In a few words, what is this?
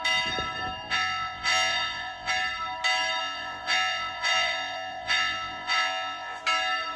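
church bell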